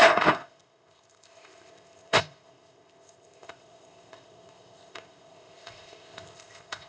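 Oiled sheets of dough being handled, unfolded and pressed out by hand on a countertop: a short louder sound just after the start, one sharp tap about two and a half seconds in, then faint soft ticks of the sticky dough.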